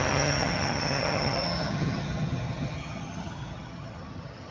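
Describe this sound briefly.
Heavily loaded diesel trucks passing close one after another on a steep climb, engines running under load.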